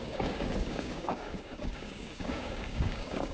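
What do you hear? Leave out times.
Mountain bike rolling over a rough trail, with frequent sharp knocks and rattles from the bike and wind rumbling on the microphone.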